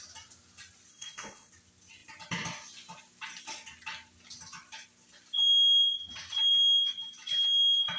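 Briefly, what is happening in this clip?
Light knocks and clatter of kitchen handling.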